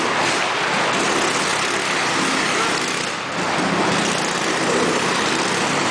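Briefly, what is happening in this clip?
Motorcycle engine running hard as the bike circles the vertical wooden wall of a wall of death. The sound is loud and steady.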